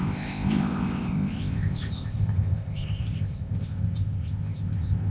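Small birds chirping again and again over a steady low hum.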